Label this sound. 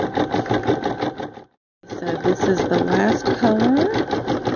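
embroidery machine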